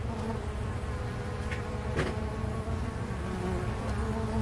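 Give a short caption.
Carniolan honey bees buzzing at a hive entrance: a steady hum with single bees' buzzes rising and fading as they fly in and out.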